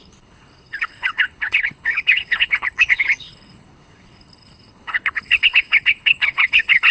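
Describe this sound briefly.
Young yellow-vented bulbul (trucukan) singing.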